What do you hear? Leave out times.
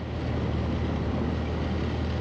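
Motorcycle engine running steadily under load on a steep uphill road, with heavy wind rumble on the microphone.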